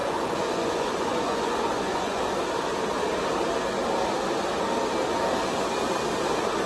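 Steady rushing airflow noise from an electric blower, running evenly without change.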